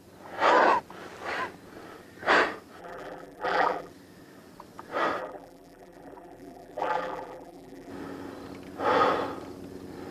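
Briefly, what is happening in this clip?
A young man's ragged, heavy breathing.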